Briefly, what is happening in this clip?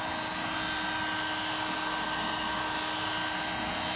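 Handheld power polisher with a polishing pad running on a gelcoat panel with compound: a steady motor whine.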